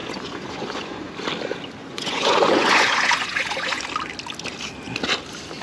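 Water sloshing and splashing at the river's edge around a landing net held in the shallows, swelling into a louder splash about two seconds in, with a few small knocks.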